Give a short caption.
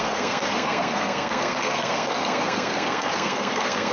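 Shallow mountain river flowing fast over rocks in a steady rush of water, with a few brief louder splashes now and then.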